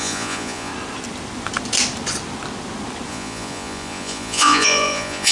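Scissors snip once through thin cardstock about one and a half seconds in, cutting a V into the end of a strip. Near the end comes a short ringing metallic clink and then a sharp knock as the scissors are set down.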